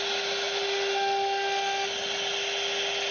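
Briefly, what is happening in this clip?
CNC router spindle running with a steady high whine as its bit cuts a knot pattern into hardwood, with a rough cutting hiss from the wood.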